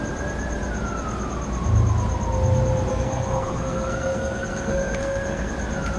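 Wailing emergency siren rising and falling slowly, twice, in long sweeps. Near the end a loud rushing burst of noise breaks in over it.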